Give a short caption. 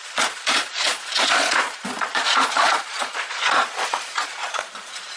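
Utility knife scraping and cutting at thin oak strips on a small clad board: a quick run of short scrapes and clicks.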